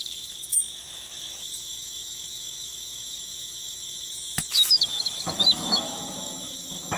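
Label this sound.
motor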